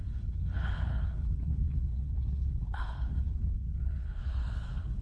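A person's heavy breaths, three or four audible exhalations without voice, after a strenuous shoulder stretch. Under them runs a steady low rumble of wind buffeting the microphone.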